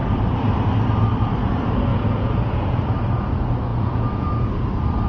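Steady road traffic noise with the low hum of a nearby engine running, and a faint high beep recurring now and then.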